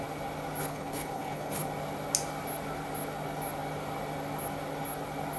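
Steady electrical hum with faint, short high-pitched chirps about twice a second. One sharp crackle comes about two and a half seconds in as solder melts and smokes on the induction-heated tip.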